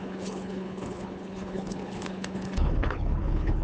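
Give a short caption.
Wind buffeting the microphone of a body camera, with a few sharp clicks from the rod and reel being handled during the fight with a fish.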